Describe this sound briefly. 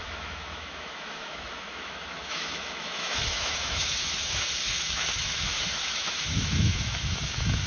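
Oxy-fuel cutting torch cutting steel stock.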